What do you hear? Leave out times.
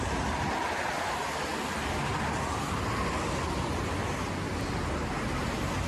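City street traffic on a rain-wet road.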